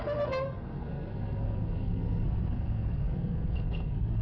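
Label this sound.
car horn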